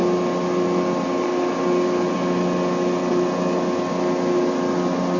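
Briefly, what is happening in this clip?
Steady droning hum of machinery at the Puget Sound Naval Shipyard, pitched between F and F sharp, with a stack of fainter overtones above it.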